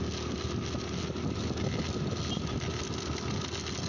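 Steady engine and road noise from a vehicle moving along a paved road, with a constant hum under a rushing noise.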